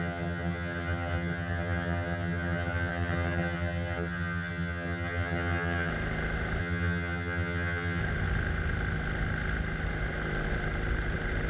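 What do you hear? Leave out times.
BMW R1200R LC's boxer-twin engine running steadily under way, heard from on the bike with constant wind rush.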